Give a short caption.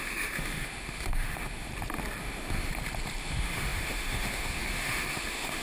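Whitewater rushing and splashing around a kayak running a rapid, with paddle strokes splashing in the current.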